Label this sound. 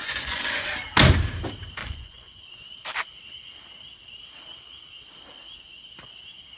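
door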